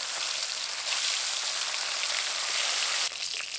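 Pieces of stingray fish frying in hot mustard oil in a kadai: a loud, steady sizzling hiss that starts suddenly, eases off about three seconds in, and then carries on with spitting crackles.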